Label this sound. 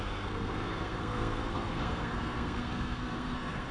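motorcycle engine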